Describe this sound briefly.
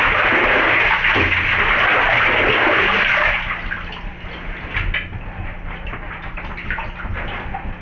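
Booted feet wading and treading in a full bathtub.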